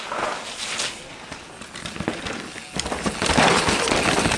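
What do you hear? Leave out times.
Mountain bikes going by on a loose, rocky trail: tyres crunching and sliding over stones, with the bikes clattering.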